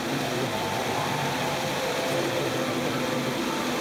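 Steady rushing of fountain water jets spraying up and splashing back into a basin.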